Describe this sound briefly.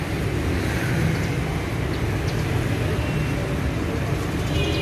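Steady city street traffic, mostly a low rumble of engines, with a few short high-pitched beeps scattered through it.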